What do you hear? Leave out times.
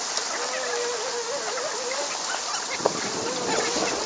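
A large Logos Decagon tent being struck: its fabric rustles and slides as it collapses and is gathered up, with occasional sharp clicks and knocks from the poles.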